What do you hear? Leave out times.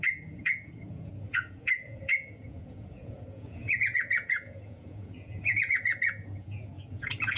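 Female yellow-vented bulbul (trucukan) calling.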